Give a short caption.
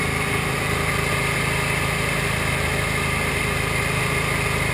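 SD-1 Minisport ultralight aircraft's engine and propeller running steadily in flight, a constant drone with no change in pitch.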